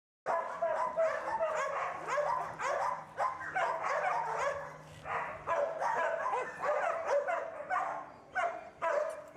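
Kelpie-mix dog barking and yipping excitedly in quick succession, its pitch sliding up and down between calls, starting about half a second in.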